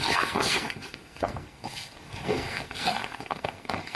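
Pages of a paperback picture book being turned and handled: several short, soft paper rustles and swishes.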